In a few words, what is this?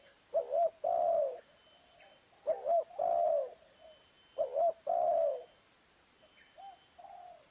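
dove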